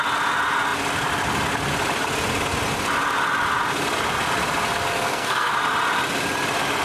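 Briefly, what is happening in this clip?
Machinery running steadily.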